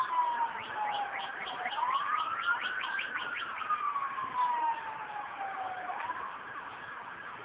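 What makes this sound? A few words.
siren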